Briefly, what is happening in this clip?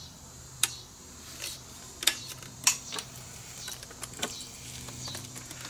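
Irregular light clicks and taps, about a dozen spread across the stretch at uneven gaps, over a low steady hum.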